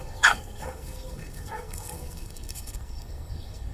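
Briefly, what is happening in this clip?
Dog barking.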